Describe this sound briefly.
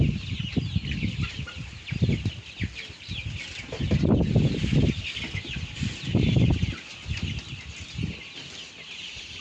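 A crowded flock of young desi chickens and Indian Runner ducklings calling all at once, a dense, high-pitched peeping and clucking chatter.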